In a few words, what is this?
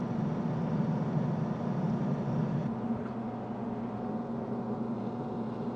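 lathe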